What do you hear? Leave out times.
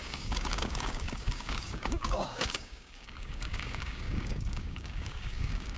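Wind rumbling on the microphone of a camera riding on a mountain bike down a rough dirt singletrack, with tyre noise and repeated knocks and rattles of the bike over the ground.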